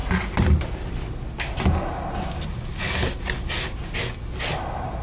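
Wood being rubbed by hand in a series of short scrubbing strokes, as when working stain into a wooden piece. There are a couple of light knocks from things being handled about half a second and one and a half seconds in.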